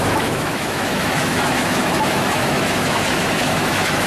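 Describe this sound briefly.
Scrap-metal shredding line running: conveyor belts carrying shredded car scrap, heard as a steady dense noise with a low machine hum underneath.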